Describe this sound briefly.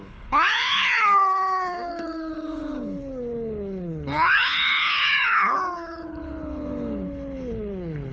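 Two cats, an orange-and-white cat and a colourpoint cat, yowling at each other in a threat standoff before a fight: long low howls that slide up and down in pitch, overlapping.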